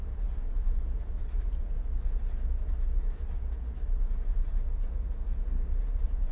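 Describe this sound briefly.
Pen writing on paper: a run of short, faint scratching strokes as words are handwritten, over a steady low hum.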